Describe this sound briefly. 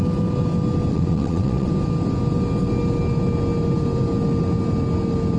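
Steady cabin noise of a jet airliner descending on approach, heard inside the cabin: a constant rush of engines and airflow.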